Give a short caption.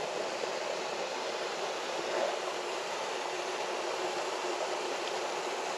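Small waterfall pouring over a rock face into a shallow pool: a steady rush of falling and splashing water.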